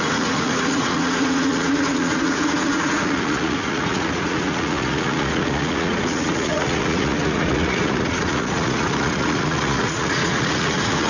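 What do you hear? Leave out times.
Diesel multiple unit's engine pulling the train along slowly.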